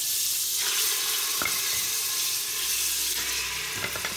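Hot ghee sizzling steadily in a cooking pot as pieces of raw beef go in to fry. There is one sharp click about one and a half seconds in and a few quick clicks near the end.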